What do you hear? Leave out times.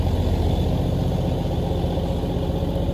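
Peterbilt 379 semi truck's diesel engine running steadily at a fairly even pitch, without speech.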